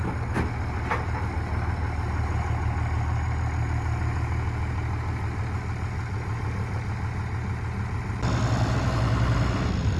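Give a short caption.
Diesel engine of a 1977 International Harvester 986 tractor running steadily at low speed as the tractor is driven off a flatbed trailer, with a few sharp clunks along the way.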